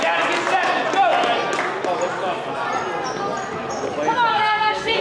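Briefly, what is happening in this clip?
A basketball game in a gym: a ball dribbled and bouncing on the hardwood floor, under near-constant calling and shouting from players and spectators, echoing in the large hall.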